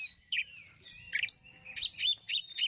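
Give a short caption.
Male Oriental magpie-robin (kacer) singing loudly and almost without a break: a fast, varied stream of whistles, slurred notes and sharp clicking notes, with a few short pauses.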